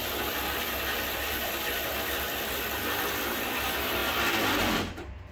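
Small power tool running for about five seconds as it tightens a bolt on a new Lincoln Town Car front grille. It gets louder just before it stops.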